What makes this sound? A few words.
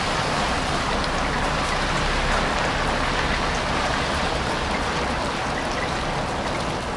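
rain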